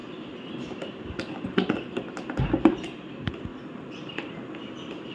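Hard plastic food storage containers being handled: a run of clicks, taps and knocks as lids and drain plates are pressed, lifted and set down, the loudest knocks about one and a half and two and a half seconds in.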